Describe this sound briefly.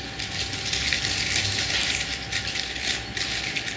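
Crepe paper rustling and crinkling faintly and irregularly as fingers twist the cut fringe of a strip into thin needles.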